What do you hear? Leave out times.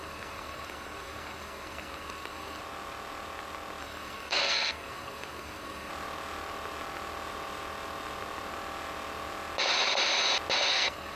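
Cockpit intercom and radio feed of an RV-9A light aircraft.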